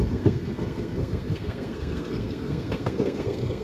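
Passenger train running along the track, heard from inside the coach: a steady low rumble from the wheels and track, with a few short clicks.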